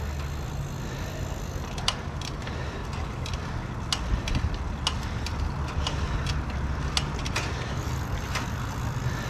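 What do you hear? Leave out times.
Wind buffeting an action camera's microphone as a rental bicycle rolls along.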